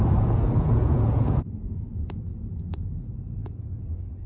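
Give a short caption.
Road noise inside a moving car at freeway speed, a loud steady rumble of tyres and engine.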